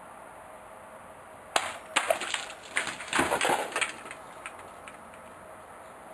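Kodachi (short Japanese swords) cutting through a water-filled plastic gallon jug: two sharp strikes about half a second apart, then a second or so of splashing and knocking as the water and cut pieces fall.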